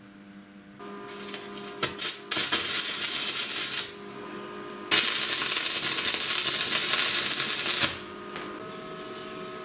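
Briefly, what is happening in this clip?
A run of workshop sounds: a few metal clinks and knocks.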